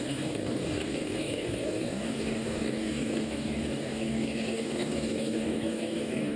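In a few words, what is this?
motocross bike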